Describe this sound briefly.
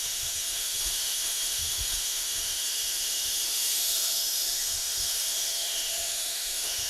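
Canister vacuum cleaner running steadily with a high whine while vacuuming a tatami floor.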